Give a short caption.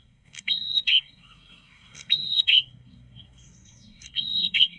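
A caged prenjak singing its loud, repeated call.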